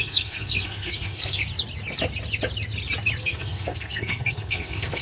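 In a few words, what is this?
chick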